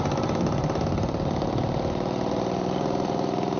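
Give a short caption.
Small engine running on a GEET fuel processor being started.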